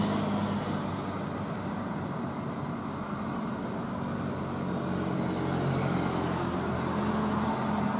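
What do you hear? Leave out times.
Mitsubishi Fuso diesel trucks climbing a steep road, their engines running under load with a steady low drone over road noise.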